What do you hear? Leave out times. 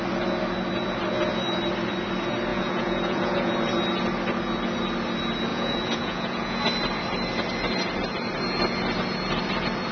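Steady mechanical drone with a faint high whine drifting slowly in pitch, from the machinery of a Type 23 frigate passing close by.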